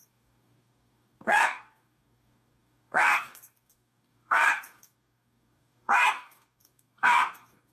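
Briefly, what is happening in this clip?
Miniature pinscher barking repeatedly at his own reflection in a mirror.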